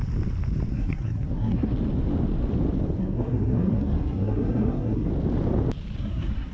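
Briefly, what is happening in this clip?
Heavy wind rush buffeting the microphone of a fast-moving camera.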